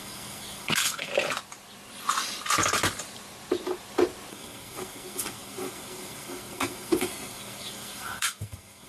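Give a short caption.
Screwdriver taking screws out of the metal bottom cover of a Yaesu FRG-7700 receiver.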